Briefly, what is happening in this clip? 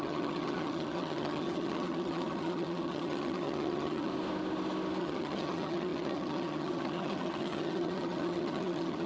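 Swaraj 969 tractor working under load, driving a four-row silage cutter through maize.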